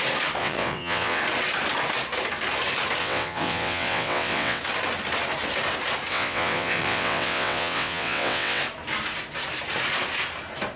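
A brown paper bag rustling, then aluminium foil crinkling, as a takeaway meal is unwrapped by hand; a dense crackle of small clicks that grows quieter toward the end.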